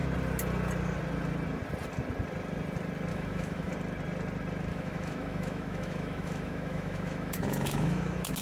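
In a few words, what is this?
engine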